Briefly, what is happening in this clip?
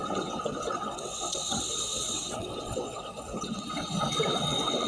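Underwater scuba breathing through a regulator, played at double speed: a short high hiss for each inhale alternates with a longer low rumble of exhaled bubbles, about four breath cycles, with scattered sharp clicks.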